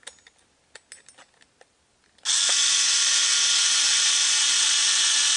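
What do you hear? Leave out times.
Light clicks of a hex driver bit being seated in a screw.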